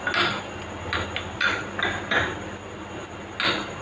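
Metal spoon clinking against a glass bowl of beaten egg while a chicken piece is turned in it: about eight light, irregularly spaced clinks, the last coming more than a second after the rest.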